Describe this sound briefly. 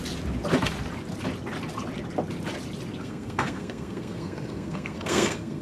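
Water running and splashing steadily from the open bung hole of a hoisted dinghy, the plug left out, with a low rumble of wind on the microphone and a few small knocks.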